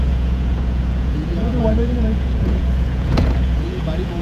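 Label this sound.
car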